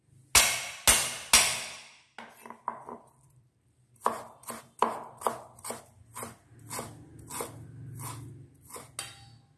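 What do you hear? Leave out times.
Cleaver chopping and mincing ginger on a wooden chopping board: irregular runs of sharp knocks.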